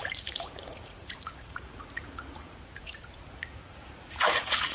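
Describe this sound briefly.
Water splashing and sloshing in several irregular bursts as a live fish is caught by hand in shallow muddy water. A steady high-pitched insect drone runs underneath throughout.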